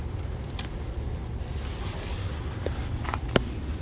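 Handling noise from a hand-held camera: a low rumble with a few sharp clicks and taps, the loudest just after the start.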